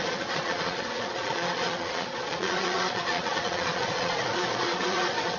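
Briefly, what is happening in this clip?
Small single-serve blender running steadily with a loud motor whir, blending a smoothie of frozen fruit and collard greens.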